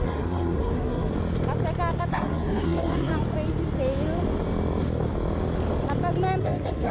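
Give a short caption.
Motorcycle engine running as the bike rides along.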